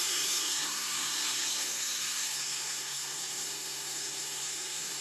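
Ryobi HT20VSK rotary tool's permanent-magnet motor running, its whine dropping in pitch in several steps over the first three seconds as the speed dial is turned down through its detents, then holding steady at a low speed. A steady low hum runs underneath.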